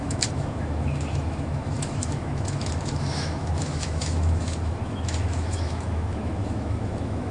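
Plastic 3x3 Rubik's cube lubed with body lotion being turned by hand, its layers clicking in quick, irregular bursts, with a sharper click near the end, over a low steady hum.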